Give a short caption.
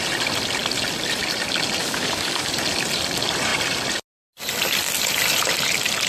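Trout frying in hot oil, a steady sizzle mixed with the hiss of falling rain.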